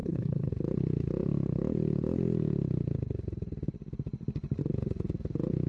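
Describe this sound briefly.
Hero Splendor Plus motorcycle's single-cylinder four-stroke engine running while parked, its exhaust blowing through a cut-off one-litre plastic water bottle jammed into the silencer outlet, a home-made trick to give it a deep Royal Enfield Bullet-like note. The sound is continuous and deep.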